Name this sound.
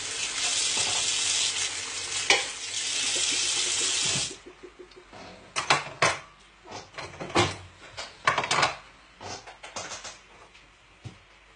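kitchen tap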